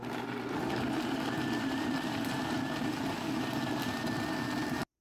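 Countertop blender motor running at full speed, churning boiled chicken feet and bones in gelatin broth into a smooth liquid: a steady, loud whine over a churning rumble. It steps up to full speed just after starting and stops abruptly about five seconds in.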